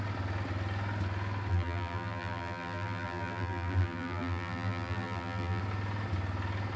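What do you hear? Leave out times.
Dinli 801 350cc ATV engine idling steadily.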